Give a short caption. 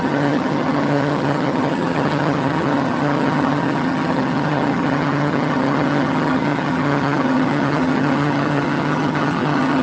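Honda Civic Si's four-cylinder engine and road noise heard from inside the cabin, cruising at a steady speed with an even drone that holds one pitch throughout.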